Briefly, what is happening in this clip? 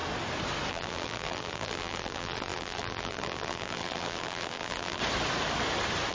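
Plaza fountain's water jets splashing down into the basin: a steady rush of falling water that swells as the fountain is passed close by.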